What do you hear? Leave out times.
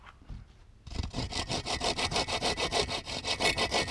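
Bow saw cutting through a dry poplar log.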